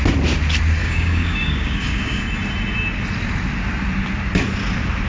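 City street traffic: a steady low engine rumble from road vehicles, with two sharp knocks, one just after the start and one near the end.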